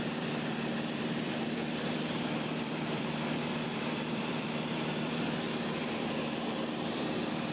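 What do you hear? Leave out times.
Piston engine and propeller of a small high-wing light aircraft droning steadily in flight, heard from inside the cabin.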